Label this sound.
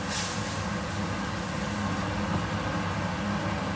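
frying food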